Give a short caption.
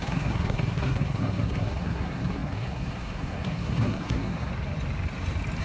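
Small truck's engine running steadily amid road traffic.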